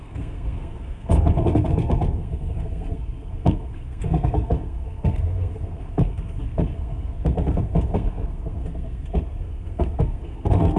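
Passenger train's wheels running over rail joints and switches: a steady low rumble with irregular clusters of sharp clacks and knocks, the loudest runs about one and a half seconds in and near the end.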